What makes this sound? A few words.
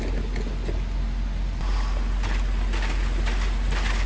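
concrete pump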